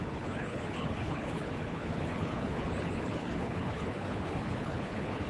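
Steady rushing outdoor background noise, with faint short high chirps in little runs of three or four a few times.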